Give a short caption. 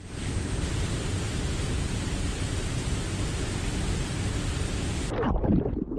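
Rushing river water, a loud steady hiss.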